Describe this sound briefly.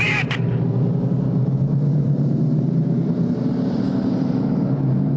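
Several Type 90 tanks driving past, their engines running with slowly drifting pitch over a steady rumble of tracks.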